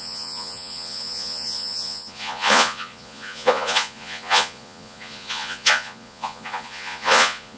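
Machete chopping at a long bamboo pole. From about two and a half seconds in comes a string of sharp chops, roughly one a second, two of them much louder than the rest. Before the chopping, insects buzz steadily.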